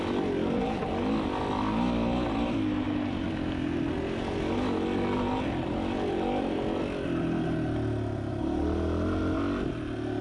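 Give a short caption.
2019 Yamaha XT250's air-cooled 250 cc single-cylinder four-stroke engine running under way on a dirt trail, its pitch rising and falling again and again as the throttle is opened and eased off.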